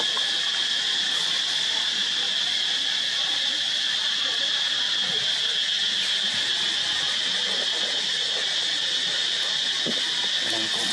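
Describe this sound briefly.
Steady, high-pitched drone of insects, unbroken throughout.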